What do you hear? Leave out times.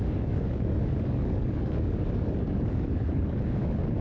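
BMW R 1150R's flat-twin boxer engine running steadily while the motorcycle is ridden, with a rush of wind over the microphone.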